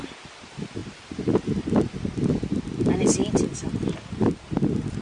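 Wind buffeting the microphone in uneven gusts, a low rumbling noise that starts about a second in and carries on unevenly.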